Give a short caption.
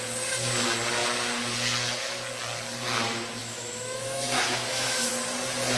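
JR Forza 450 electric RC helicopter flying 3D aerobatics: the motor and rotor whine rises and falls in pitch with the manoeuvres, along with the whoosh of the blades. It echoes in a large hall.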